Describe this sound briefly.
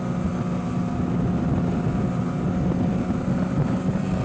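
Snowmobile engine running steadily at trail cruising speed.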